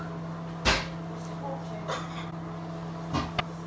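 A single thump about a second in and two quick sharp knocks near the end, over a steady low hum.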